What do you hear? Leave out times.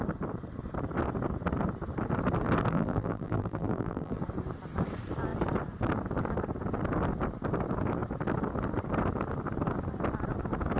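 Wind buffeting the microphone over the steady running of a motorcycle tricycle's engine, heard from inside its sidecar while riding.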